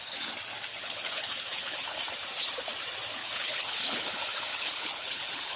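A dense crowd of pangasius (striped catfish) thrashing at the surface of a pond. The water churns and splashes steadily, with a few sharper splashes standing out.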